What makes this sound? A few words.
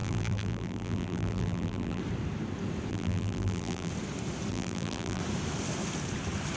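wind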